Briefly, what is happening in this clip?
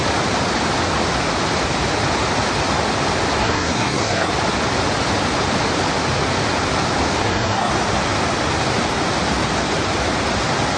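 Mountain stream rushing in whitewater cascades over boulders: a steady, even noise.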